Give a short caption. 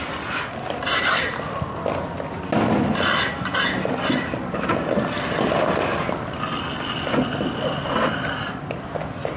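Hand plastering tools scraping and rubbing over the cement plaster of a cornice molding, in irregular strokes, a few of them sharper and louder than the rest.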